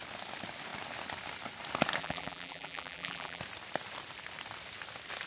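Rain falling on wet leaf litter: a steady soft hiss with scattered sharp ticks of single drops, a few of them close together about two seconds in.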